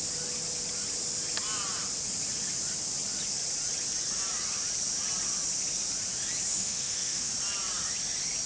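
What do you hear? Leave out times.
A steady high-pitched drone of insects, with short bird calls scattered throughout, among them crows cawing.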